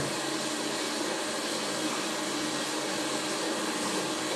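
Tap water running steadily into a sink during handwashing.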